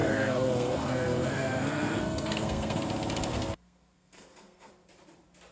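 Concrete mixer truck's diesel engine running steadily during the pour, with a voice calling out over it. The noise cuts off abruptly about three and a half seconds in, leaving only faint taps.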